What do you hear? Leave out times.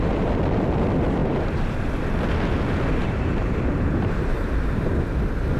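Heavy wind buffeting the microphone on a moving motorcycle, a steady rumble with the motorcycle's running and road noise blended underneath.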